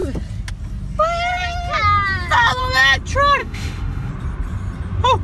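A run of short, high-pitched children's calls and squeals, several in a row, over the low steady rumble of a moving car heard from inside the cabin.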